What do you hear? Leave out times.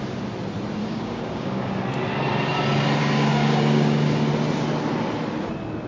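City street traffic: a steady bed of road noise.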